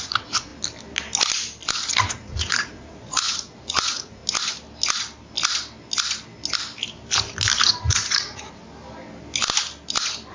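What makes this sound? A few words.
scissors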